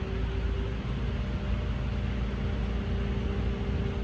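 Mercedes-Benz Actros garbage truck idling steadily with a low hum, under the even hiss of falling rain.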